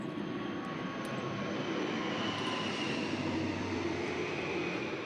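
Aircraft engine noise passing over: it swells over a few seconds and fades near the end, its pitch dropping slightly as it goes.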